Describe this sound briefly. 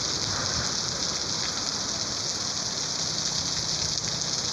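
Rain falling steadily on a street and pavement, an even hiss of drops.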